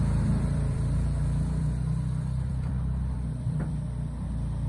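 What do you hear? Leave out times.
Engine of a small lifted off-road pickup truck running as it crawls across rough ground, with a steady low drone.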